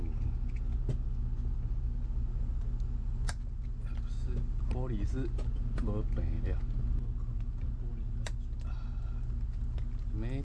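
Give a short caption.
Boat's engine idling with a steady low hum, with a few sharp clicks as a suction-cup mount is handled against the windscreen.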